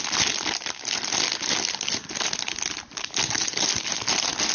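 Shiny black plastic blind bag crinkling as hands squeeze and work it open: a continuous irregular crackle with a couple of brief lulls.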